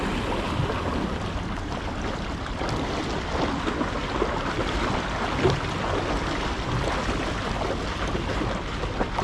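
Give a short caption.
Shallow river water rushing and splashing along a kayak's hull as the kayak is pulled upstream through riffles, with wind buffeting the microphone.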